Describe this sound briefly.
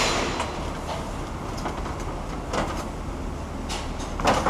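Machinery running with a steady low hum.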